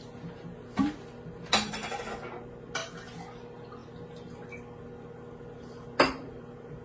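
Kitchenware being handled: scattered clinks and knocks of dishes and utensils, the sharpest about six seconds in, over a faint steady hum.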